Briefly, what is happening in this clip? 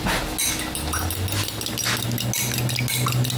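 Egg being whisked with a metal fork in a small glass bowl: a couple of single knocks.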